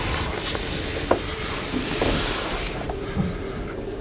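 Steady hissing background noise with a faint low hum, broken by a few light knocks, the sharpest about a second in.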